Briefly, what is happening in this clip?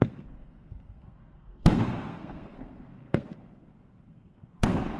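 Red Rhino 'Revolver' 500-gram, 9-shot firework cake firing its shots one by one.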